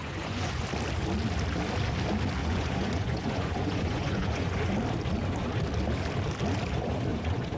Studland, Dorset, UK - Poole Yacht Club Launch
Boarding the PYC Launch to ferry passengers to swinging moorings. Recorded on a Fostex FR-2LE Field Memory Recorder using a Audio Technica AT815ST and Rycote Softie.
1 April 2012, ~10:00